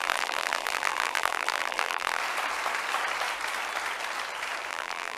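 Studio audience applauding, dying down gradually near the end.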